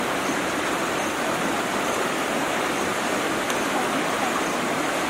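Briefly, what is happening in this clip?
Steady, even rush of a flowing river.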